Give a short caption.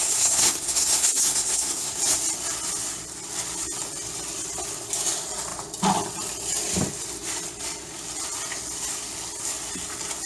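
A hand in a plastic glove kneading and mixing a bowl of ground shrimp and pork paste.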